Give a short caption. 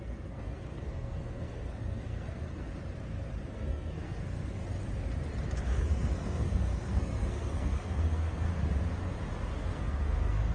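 City street traffic: cars and buses running in slow, queued traffic with a steady low rumble.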